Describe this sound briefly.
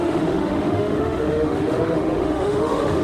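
Single-seater race car engines running with a steady hum.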